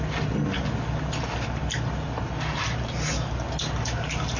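Eating sounds: chewing and scattered small clicks of forks and spoons against plastic takeout containers, over a low steady hum.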